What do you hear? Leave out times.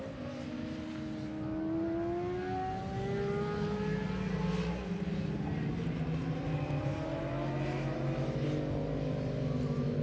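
Several sport motorcycles running laps of a race track, their engines revving up through the gears and passing by. The overlapping engine notes keep rising and falling in pitch as the bikes accelerate and go past.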